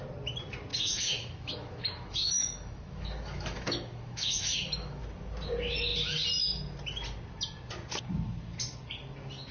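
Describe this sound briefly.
European goldfinches singing.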